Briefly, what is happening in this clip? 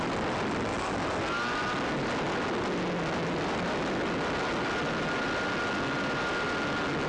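Airflow hissing steadily over the onboard microphone of a small electric FPV model airplane in flight.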